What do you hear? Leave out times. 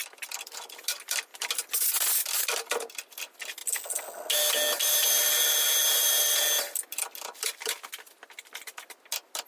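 A small combination lathe-mill runs in short spells with a steady whine. Between the spells, steel tools clink and tap as a spanner loosens the lathe's tool post and the cutting tool is swapped for a parting tool.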